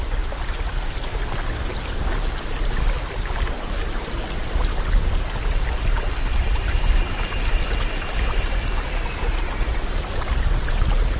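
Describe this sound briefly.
Steady rushing water like a stream, with a deep rumble underneath.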